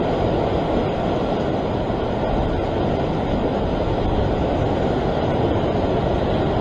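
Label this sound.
ocean waves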